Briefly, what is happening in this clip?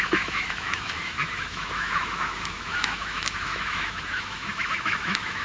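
A steady chorus of many short, overlapping animal calls, heard from a distance.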